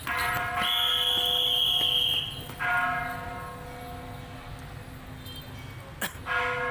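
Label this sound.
bell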